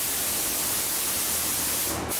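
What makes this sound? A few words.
spray gun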